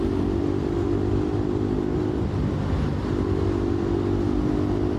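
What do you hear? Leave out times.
Bajaj Pulsar NS200 motorcycle engine running under way at a fairly steady pitch, heard from the rider's own bike along with road and wind rumble.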